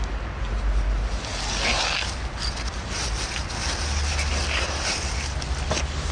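A cat eating dry kibble: short, crisp crunches as it chews, over a steady low rumble.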